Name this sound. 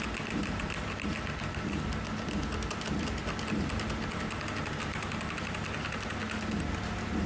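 keyboard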